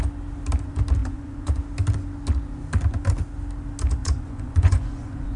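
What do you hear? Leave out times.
Typing on a computer keyboard: a run of irregular key clicks as a line of code is entered, with short pauses between bursts.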